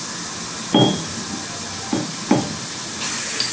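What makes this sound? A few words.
pouring liquid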